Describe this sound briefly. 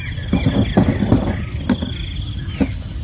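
Feet wading through shallow lake water.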